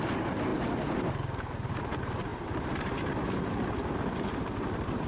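ATV engine running as it tows a sled across bare ice, with the sled scraping and rattling over the ice.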